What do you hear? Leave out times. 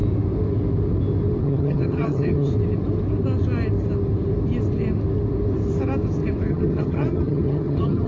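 Steady road and engine noise inside a moving car's cabin: an even rumble with a constant hum that does not change.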